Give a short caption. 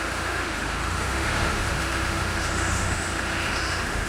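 Land Rover Defender engine running at low revs as the 4x4 crawls slowly over rough off-road ground, with a few sharp knocks and clicks.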